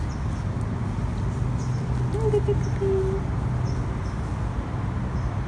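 Steady low wind rumble on the microphone, with one short, faint animal call about two seconds in and tiny faint high chirps in the background.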